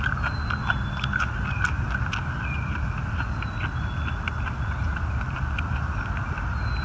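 A person chewing a mouthful of raw wild leek (ramp), with a scatter of small crisp clicks from the crunching. The chewing is faint against a low steady rumble.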